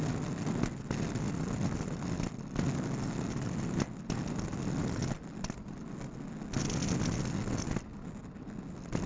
E Congress St, Detroit, MI, USA - USA Luggage Bag Drag 1
Recorded as part of the 'Put The Needle On The Record' project by Laurence Colbert in 2019.
Michigan, United States, 16 September 2019